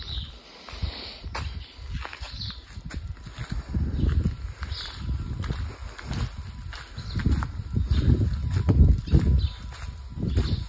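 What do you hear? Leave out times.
Footsteps of a person walking on a paved road.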